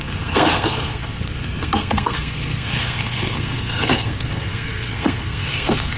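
Footsteps on sandy ground and the rustle and scrape of a flat plastic lay-flat irrigation pipe being carried and laid out, with a few irregular sharp knocks. The loudest knock comes about five seconds in.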